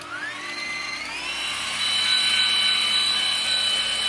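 Electric stand mixer starting up and whipping meringue (egg whites with sugar): its motor whine rises in pitch over about two seconds as it comes up to speed, then runs steadily.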